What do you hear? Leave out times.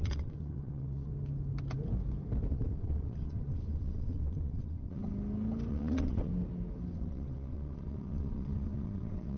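A C8 Corvette's 6.2-litre LT2 V8 through its stock performance exhaust, heard from inside the cabin.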